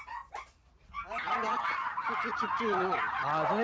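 A pack of many dogs barking and yelping at once, a loud, dense, overlapping chorus that starts about a second in after a brief lull.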